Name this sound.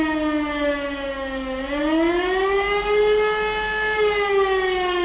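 siren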